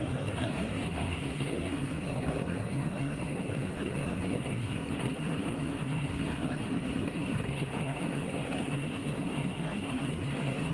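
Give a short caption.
Weight-shift microlight trike's engine and propeller running steadily on the ground while warming up, heard close to the microphone as a constant, even drone.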